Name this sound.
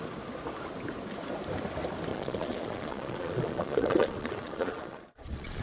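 sea waves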